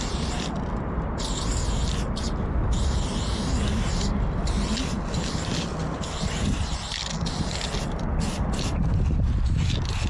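Aerosol spray paint can hissing in many short bursts, starting and stopping as a tag is written, over a low rumble.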